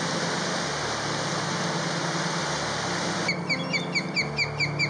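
Rushing river water. Then, from about three and a half seconds in, a fast run of high whistled chirps, each sliding downward, about five a second, typical of an osprey calling.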